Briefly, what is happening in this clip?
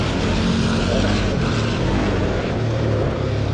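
Single-cylinder ATV engine running under load as it is ridden over loose gravel, its revs rising and falling.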